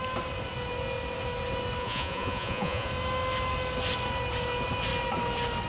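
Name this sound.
electric motor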